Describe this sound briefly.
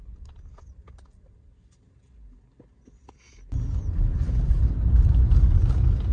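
Inside a Tesla electric car's cabin.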